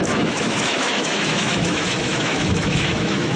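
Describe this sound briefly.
Jet engine noise of a single-engine Chengdu J-10 fighter flying an aerobatic display overhead.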